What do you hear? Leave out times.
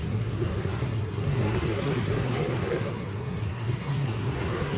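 A field of full-size demolition derby cars running together, their engines revving hard and loud, rising and falling. A few sharp bangs of cars smashing into each other stand out above the engines.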